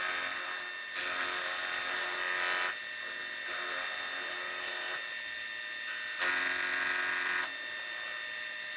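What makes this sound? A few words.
milling machine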